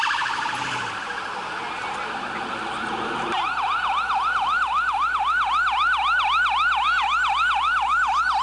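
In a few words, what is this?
ambulance siren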